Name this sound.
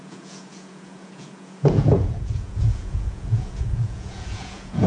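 worktop knocks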